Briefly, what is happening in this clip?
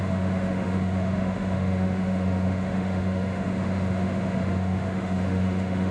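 Kubota rice combine harvester's diesel engine running steadily while harvesting, a constant low drone with a regular pulse.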